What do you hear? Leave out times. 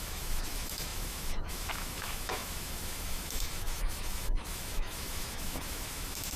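Computer mouse clicking: a scattering of short, sharp clicks, some in quick pairs, over a low steady hum.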